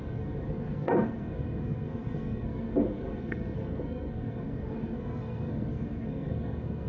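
Two sharp knocks of a plastic juice-concentrate bottle being handled on a tabletop as its cap is worked, the first about a second in and the louder, the second about two seconds later, over a steady low hum.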